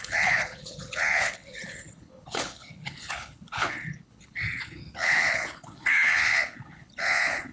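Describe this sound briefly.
Crows cawing over and over, in short runs of two or three caws spread through the whole stretch. There are a few faint clicks in between.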